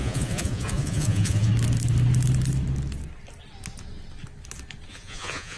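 Campfire crackling and popping over a steady low rumble. About three seconds in, the rumble drops away and only quieter scattered crackles remain.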